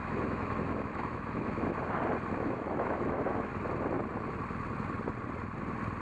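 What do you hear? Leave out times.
BMW R 1200 GS LC boxer-twin motorcycle heard from the bike itself, running at low speed on a gravel road with a steady mix of engine, tyre and wind noise.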